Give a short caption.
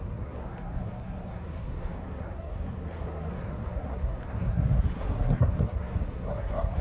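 Wind buffeting the microphone of a camera on a sea kayak in uneven gusts, over the splash and lap of water from paddle strokes.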